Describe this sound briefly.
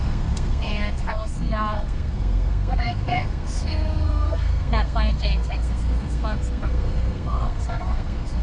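A woman talking inside a semi-truck cab over the low rumble of the truck's diesel engine.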